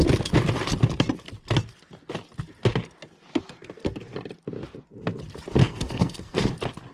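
Irregular knocks, slaps and rustling as a caught pike is handled in a landing net on the floor of an inflatable boat and lifted out with a lip grip.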